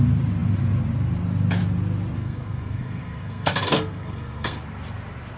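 A low engine rumble, loudest at first and fading away, with a few sharp clicks of small metal parts about one and a half and three and a half seconds in as the rectifier's wire terminals are handled.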